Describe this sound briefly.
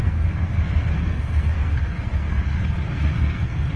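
Wind buffeting the microphone of a helmet-mounted action camera on a moving road bike: a steady low rumble that rises and falls.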